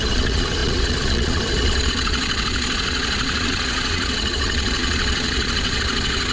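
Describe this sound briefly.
A half-horsepower Harbor Freight wood lathe and a drill press running together, with a circle hole saw in the drill press pressed down into a spinning 4x4 block to cut a wooden sphere. Steady and loud.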